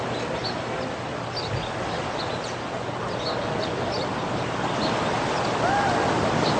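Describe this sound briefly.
Ocean surf on a beach.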